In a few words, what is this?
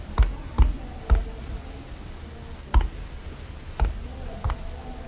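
computer mouse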